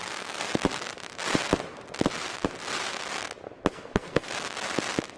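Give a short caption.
Rubro Transbomber 144-shot, 20 mm compound firework battery firing shot after shot in quick succession.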